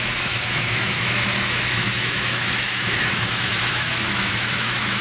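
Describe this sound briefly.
Steady hiss with a low hum underneath, even throughout with no distinct knocks or clinks.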